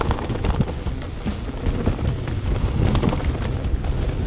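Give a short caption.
Electric mountain bike ridden over a dirt trail: a steady low rumble of tyres and wind on the handlebar camera, with frequent rattles and knocks from the bike going over bumps.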